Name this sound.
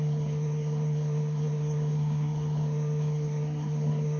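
outboard motor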